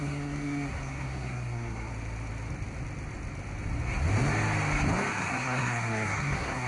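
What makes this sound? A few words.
car engine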